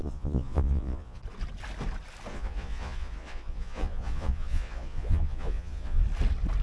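Wind buffeting the microphone, with water splashing and slapping irregularly against the hull of a small sailing boat under way on the wind in a gusty breeze.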